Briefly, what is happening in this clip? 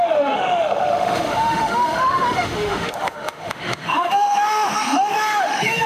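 A loud, high-pitched voice in long, arching notes, over crowd babble.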